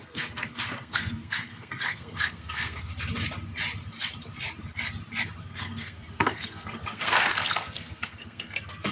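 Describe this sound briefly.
A small brush scrubbing the rubber seal of a washing machine's drain valve in a basin of water.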